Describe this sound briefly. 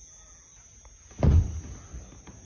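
Crickets chirping steadily at night, with scattered knocks and bumps of movement.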